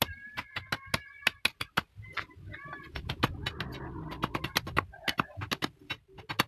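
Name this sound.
sickle chopping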